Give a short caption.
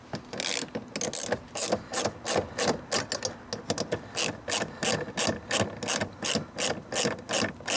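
A hand socket ratchet backing out a 10 mm bolt.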